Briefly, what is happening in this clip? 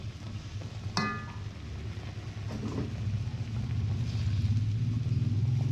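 Food frying and sizzling in a pan while a utensil stirs it.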